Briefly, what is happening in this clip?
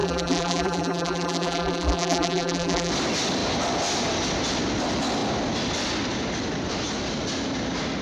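New York City subway train departing an underground station, its cars running past loudly on the rails.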